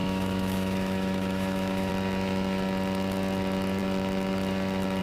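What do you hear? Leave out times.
Sig Kadet Senior model airplane's engine running at steady throttle, heard close up from on board.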